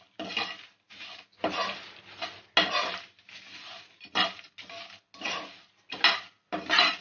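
Metal spatula scraping and stirring grated dry coconut, peanuts and dried red chillies around a nonstick pan as they dry-roast, in irregular strokes about two a second.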